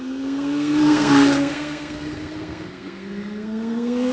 Jacksons Ln, Scarborough, UK - Gold Cup 2020 ...
Gold Cup 2020 ... Classic Superbikes ... Memorial Out ... dpa 4060s to Zoom H5 ...
11 September 2020